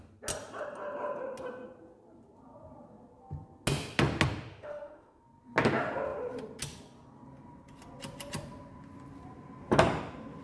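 Steel gearshift and gearbox parts knocking and clinking against the open crankcase of a Hero Splendor Plus engine as they are handled and fitted: a handful of separate sharp knocks, some with a brief metallic ring.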